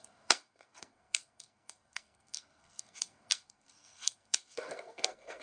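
A fingerboard doing tricks on tabletop ramps: about a dozen sharp, irregular clicks and clacks as the small deck and its wheels pop, hit and land on the table and ramps. A rough rolling noise comes in for the last two seconds as the board is pushed along a box.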